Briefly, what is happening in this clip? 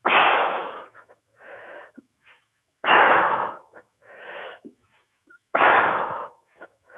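A woman's hard breathing during an ab exercise.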